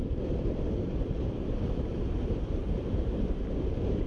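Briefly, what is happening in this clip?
Wind buffeting the microphone of a camera on a road bicycle descending at speed: a steady, loud, low rush with no breaks.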